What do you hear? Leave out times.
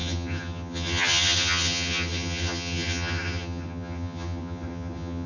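A cat's small ball toy batted across a hard floor.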